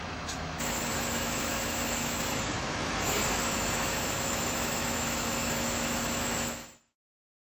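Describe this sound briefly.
A bus engine idling in street noise.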